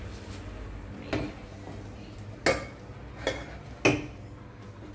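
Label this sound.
pan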